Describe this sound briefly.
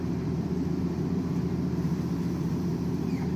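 The engine of a horizontal directional drilling rig runs loudly and steadily while it drives the drill rod into the ground.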